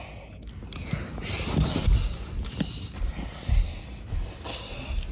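Handling and movement noise: scattered soft thumps and rustling as children shift about and carry toy trucks, with the loudest knock about two seconds in.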